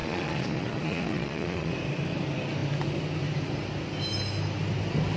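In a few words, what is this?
drone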